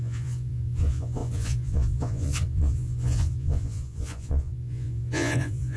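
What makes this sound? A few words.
handling noise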